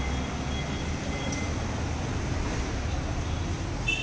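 Steady road traffic noise with a deep, even rumble.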